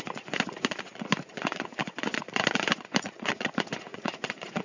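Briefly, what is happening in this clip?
Mountain bike and its handlebar phone mount rattling and knocking while riding over rough, bumpy grass: a dense, irregular clatter.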